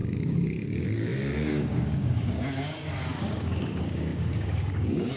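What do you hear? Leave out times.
Dirt bike engines revving up and down again and again as the bikes are ridden, with the pitch repeatedly rising and falling.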